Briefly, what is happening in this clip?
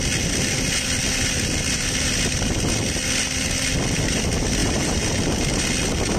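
Microduct fiber cable blowing machine running: a steady mechanical drone with a strong hiss and a faint hum that comes and goes.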